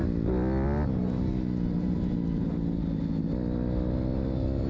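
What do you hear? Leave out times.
Pit bike's 160 cc KLX-type single-cylinder four-stroke engine, converted to a four-valve head and tuned, running under way with the revs climbing and falling.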